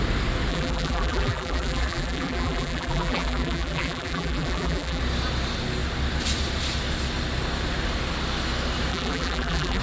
健康一街, Dali Dist., Taichung City - Construction site sound
Next to the construction site, Hot weather, Traffic sound, Binaural recordings, Sony PCM D100+ Soundman OKM II